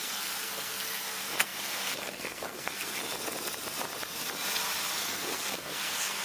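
Wind rushing over the microphone, with a faint steady low hum from the ferry's machinery underneath and a single sharp click a little under one and a half seconds in.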